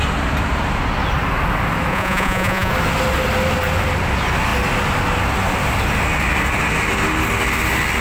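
Steady low vehicle rumble with traffic noise and a few faint wavering tones.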